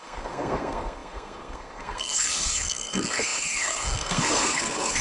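Wind on the microphone and light surf at the shoreline. About halfway through, a steady high-pitched hiss joins in, with a few short rising-and-falling chirps.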